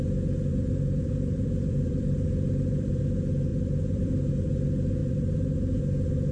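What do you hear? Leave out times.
Electric rotary vacuum pump running steadily, a loud even hum with several low pitches.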